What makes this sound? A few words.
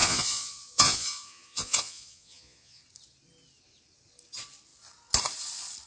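hoe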